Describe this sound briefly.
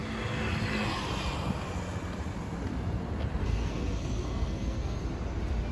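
Road traffic noise.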